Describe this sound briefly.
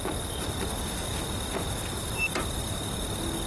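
Night-time crickets chirping.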